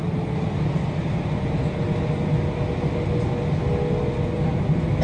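Airbus A320 cabin noise over the wing while taxiing: the IAE V2500 engines running at idle give a steady low rumble with a faint hum.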